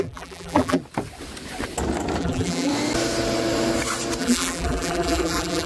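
A few knocks and rustles as debris is pulled out by hand. Then, about two seconds in, a shop vac switches on, its motor whining up to a steady run as it sucks leaves and dirt out of the convertible-top well.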